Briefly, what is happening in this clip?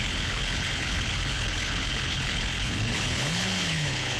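BMW S1000RR inline-four sport-bike engine, heard very loud from an onboard camera.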